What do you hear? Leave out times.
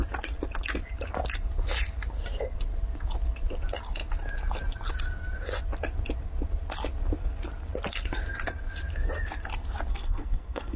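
Close-up chewing of a crisp, flaky fried pastry: wet mouth sounds with irregular crackles and crunches.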